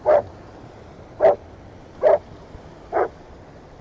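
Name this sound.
dog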